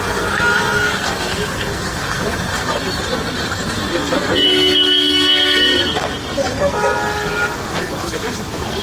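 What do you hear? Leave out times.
Car horns honking in street traffic.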